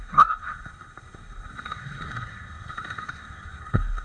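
Small trail motorcycle engine running at low revs while climbing a steep, rutted dirt track, with a sudden thump about three and a half seconds in.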